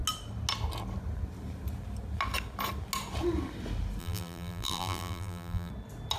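A ceramic bowl and a metal spoon clinking as they are handled: about ten sharp, separate knocks, several in quick succession near the end.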